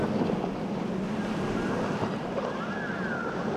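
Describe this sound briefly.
Outboard-powered center-console boats running at speed through surf. A steady engine drone sits under the hiss of breaking waves and spray.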